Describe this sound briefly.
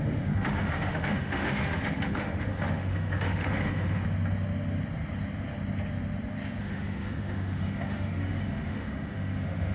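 A Bombardier Flexity 2 tram approaching slowly along the tramway and drawing alongside, over a steady low drone of engines.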